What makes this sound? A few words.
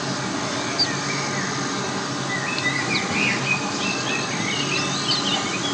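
bird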